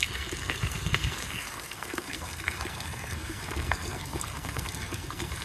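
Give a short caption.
Running water of a backyard koi pond.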